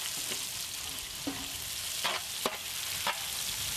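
Sliced onions sizzling steadily as they fry in hot ghee and oil in a large metal pot, with a few short clinks of the ladle against the pot.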